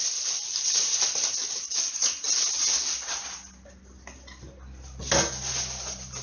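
Thin plastic packaging bag crinkling and rustling as it is pulled off a boxed car amplifier, then quieter rustling, a single sharp knock about five seconds in as the unit is set down on the table, and faint paper rustling.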